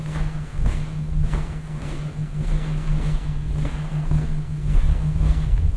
Cuenca, Cuenca, España - #SoundwalkingCuenca 2015-11-20 Soundwalk through the Fine Arts Faculty, Cuenca, Spain
A soundwalk through the Fine Arts Faculty building, Cuenca, Spain.
Luhd binaural microphones -> Sony PCM-D100